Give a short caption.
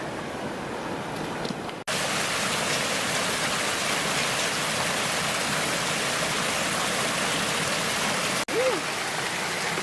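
Stream water rushing over rocks.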